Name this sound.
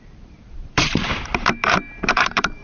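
rifle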